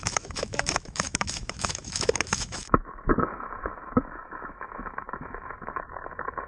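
Thin ice cracking under a person's boots as they stand on it: rapid sharp snaps and crackles as the ice fractures around the feet, a sign that it is too thin to bear their weight. About three seconds in the sound turns duller and the cracks come more sparsely.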